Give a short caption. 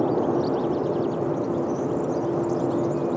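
Distant Boeing 787 airliner's jet engines giving a steady rumble as it lands and rolls out along the runway.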